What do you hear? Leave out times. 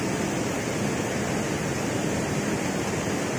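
Steady rush of stream water flowing and churning over rocks into a pool.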